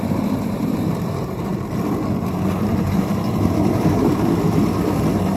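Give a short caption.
009 narrow-gauge model train of about thirty four-wheel wagons rolling round a tight curve of track, a steady rumble of small metal wheels on rail with the running of the locomotive's motor, as the train hauls a heavy load.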